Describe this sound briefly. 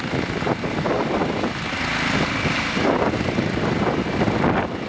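Rescue helicopter's rotor and turbine running loud as it comes in low to land, a dense steady noise with a fast rotor chop.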